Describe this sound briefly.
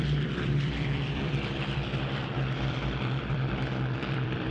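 Avro Lancaster's four Rolls-Royce Merlin piston engines running at high power as the bomber lifts off and climbs away low over the airfield.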